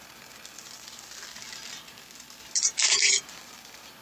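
A stack of baseball trading cards handled in the hands: a faint rustle, then a quick flurry of card flicks and crackles about three seconds in.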